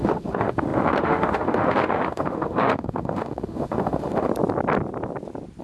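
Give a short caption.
Wind buffeting the microphone in uneven gusts.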